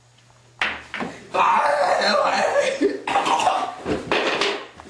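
A person coughing hard and harshly in several bouts, starting about a second in.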